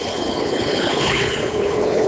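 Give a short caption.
A motor vehicle passing close by.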